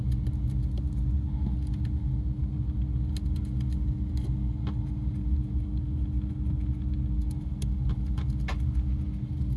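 Dwarf hamster nibbling lettuce: faint, irregular little crunching clicks, a few slightly sharper ones near the end. Under them is a steady low hum, louder than the chewing.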